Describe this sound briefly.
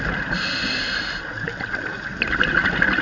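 Scuba divers' exhaled regulator bubbles heard underwater.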